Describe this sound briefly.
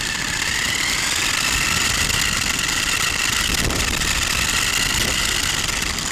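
Small electric motor and gearbox of a Mini Rock Climber toy RC truck whining, rising in pitch several times as it accelerates, over a steady rumble of its tyres on the rough car-park tarmac.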